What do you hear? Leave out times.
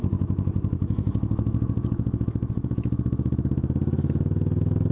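Kawasaki ER-6n parallel-twin motorcycle engine running at low revs while the bike rolls slowly.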